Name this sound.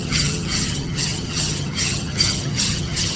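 fishing reel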